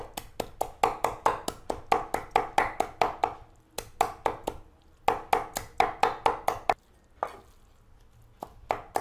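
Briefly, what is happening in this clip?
Cleaver chopping raw frog meat, bones and all, on a thick round wooden chopping block.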